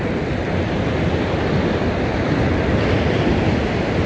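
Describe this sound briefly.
Surf washing onto a sandy beach: a steady rushing noise that swells and eases slowly, with wind buffeting the microphone.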